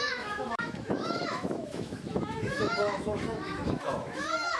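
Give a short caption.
Children playing: many high voices calling, shouting and chattering over one another without a break.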